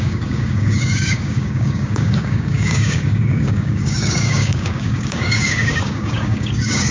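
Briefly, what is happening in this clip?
Goats bleating faintly: a scattered series of short, quavering, high-pitched bleats over a steady low hum.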